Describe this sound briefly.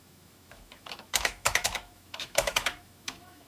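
Keystrokes on a computer keyboard as a Windows product key is typed in, in five short runs of rapid clicks with pauses between them.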